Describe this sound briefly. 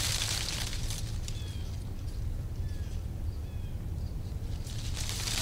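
Wind gusting through autumn leaves.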